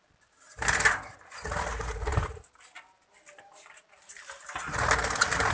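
Budgerigars chattering faintly, with two stretches of low rumbling noise, one about half a second in and one near the end.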